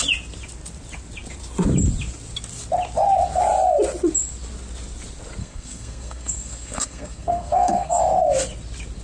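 A dove cooing in phrases about a second long, each dropping in pitch at its end and repeating every four seconds or so, with a dull thump about one and a half seconds in.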